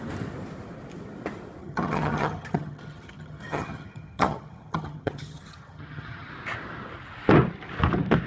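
Aggressive inline skates rolling on pavement, with several sharp clacks and knocks of skates hitting hard surfaces; the loudest, a hard smack near the end, comes as the skater jumps up onto a picnic table.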